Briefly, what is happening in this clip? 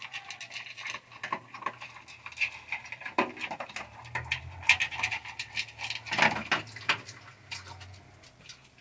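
Dog eating dry kibble from a metal bowl: faint, irregular crunching and clicking.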